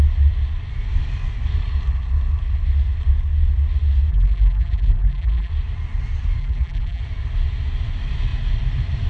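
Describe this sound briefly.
Airflow buffeting the microphone of a pole-mounted camera during a tandem parachute descent under open canopy.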